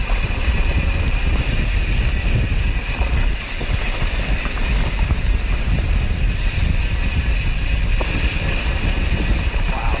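Wind buffeting the action camera's microphone while riding a mountain bike along a trail, a heavy low rumble that starts suddenly and runs on steadily.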